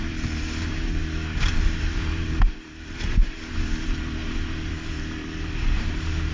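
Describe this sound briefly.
Outboard motor pushing an inflatable boat along at a steady speed, a constant drone broken by a few sharp knocks.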